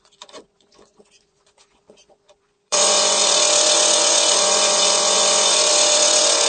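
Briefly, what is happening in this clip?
Light clicks and taps as an abrasive belt is fitted to a belt grinder.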